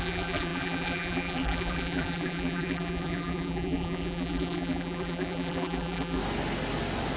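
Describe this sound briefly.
A tractor-driven wheat thresher running steadily under a Fiat 480 tractor: a constant mechanical drone with a steady high whine over it.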